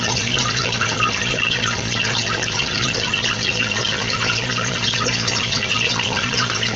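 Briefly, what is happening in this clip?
Aquarium filter running: continuous bubbling and dripping of water over a steady low hum.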